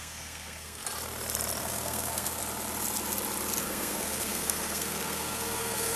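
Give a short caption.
Massey Ferguson tractor's diesel engine running steadily while pulling a Monosem precision seeder, with the crackle of dry cover-crop residue under the seeder's row units.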